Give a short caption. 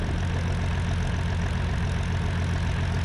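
Piston engine and propeller of a Fairchild PT-26 trainer running steadily at low power while taxiing.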